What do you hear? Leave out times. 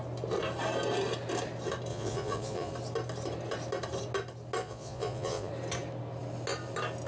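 Hard parts and tools clicking and clattering as they are handled during a quick fix, over a steady low hum.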